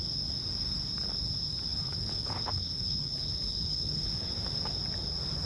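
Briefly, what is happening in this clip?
Crickets trilling in one steady, unbroken high note, with a few faint scattered clicks.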